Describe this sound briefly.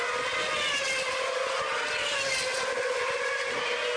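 2013 Formula One cars' 2.4-litre V8 engines at high revs, several at once, their pitch climbing and dropping again and again with gear changes as they brake and accelerate around the circuit.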